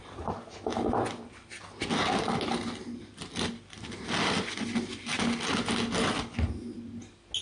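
Irregular rubbing, rustling and scraping of gloved hands handling cables and 18650 lithium-ion cells on a workbench, with a short sharp click near the end.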